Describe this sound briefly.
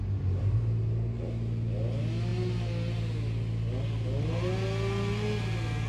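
A heavy work engine runs steadily with a low hum under everything.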